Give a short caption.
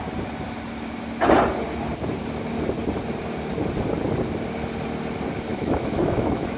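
Heil rear-end-loader refuse body running its hydraulic packing cycle on the idling Scania truck: a steady hum with metallic clanks and knocks as the sweep and slide plates move through the hopper.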